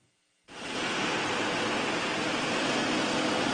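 A biodiesel-fuelled pickup truck camper driving along a road: a steady rushing sound of engine and tyre noise. It starts about half a second in and grows slightly louder.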